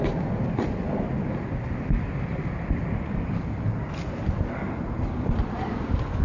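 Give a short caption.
Wind on the phone's microphone over steady outdoor ambience, with irregular soft thumps of footsteps on a concrete walkway.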